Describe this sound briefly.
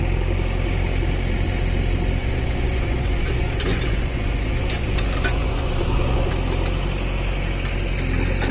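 Steady engine idling sound laid over toy vehicles.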